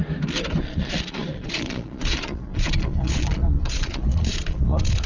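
Socket ratchet wrench being worked back and forth on a brake caliper bolt. The pawl clicks in short bursts about three times a second as the bolt is run in.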